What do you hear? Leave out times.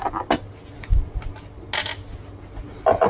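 Irregular light clicks and taps of a screwdriver working the screws in an HP 250 G7 laptop's plastic base, along with knocks from the laptop being handled on the desk.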